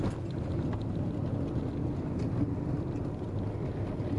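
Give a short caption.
Steady tyre and engine noise of a car driving on a new concrete road surface, heard from inside the cabin.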